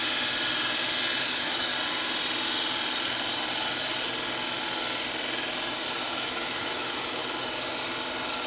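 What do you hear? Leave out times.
Bent-shank hollowing tool cutting the face of a small Russian olive bowl spinning on a Laguna Revo 12/16 lathe.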